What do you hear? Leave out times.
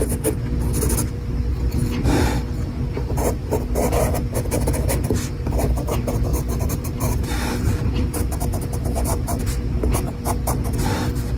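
Faber-Castell Pitt Graphite Matt HB pencil scratching faintly across gray sketchbook paper, in runs of quick shading strokes with brief pauses between them.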